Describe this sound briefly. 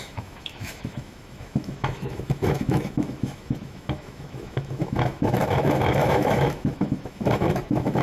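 Stanley handsaw cutting through a wooden dowel.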